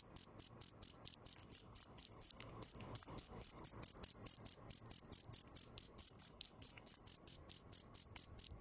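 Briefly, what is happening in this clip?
Male cricket singing close up, its forewings raised.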